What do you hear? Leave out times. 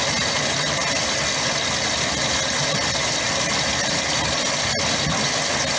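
Maytag Commercial Technology front-load washer running with a load of plush toys in the drum: a steady, even machine hum with the drum turning.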